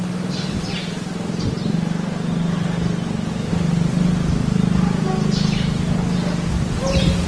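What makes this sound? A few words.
hum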